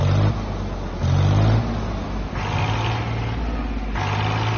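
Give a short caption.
Mini tractor's engine running as it drives along, a steady low hum whose note shifts a few times.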